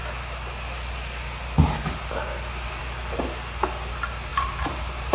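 A few light, separate knocks and clicks as a wired mouse's cable is handled and pulled across a table, the sharpest about one and a half seconds in.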